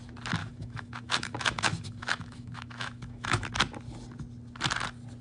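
A 4x4x4 Rubik's cube being turned by hand: its plastic layers click and clack in quick, irregular flurries as they rotate.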